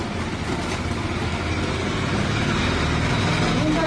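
A motor running steadily with a low hum, with people's voices faintly behind it and getting louder near the end.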